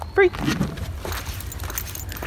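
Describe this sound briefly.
Irregular footsteps on a gravel path, a person and a dog moving about.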